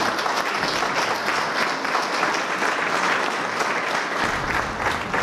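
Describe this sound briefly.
An audience of a few dozen people applauding.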